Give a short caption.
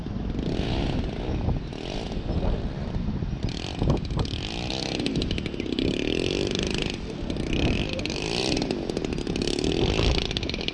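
DLE 85 twin-cylinder two-stroke gas engine of a large radio-controlled FW-190 model running at low taxi throttle, set rich, growing steadily louder as the plane comes close.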